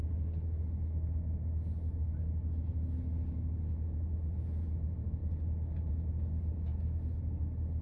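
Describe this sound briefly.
Class 170 Turbostar diesel multiple unit heard from inside the carriage as it pulls away and runs: the underfloor diesel engine drones steadily under power, with a deep hum and the running noise of the train.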